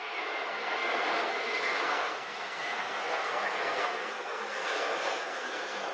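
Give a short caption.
Airbus A320-family twin-jet airliner on final approach with its landing gear down.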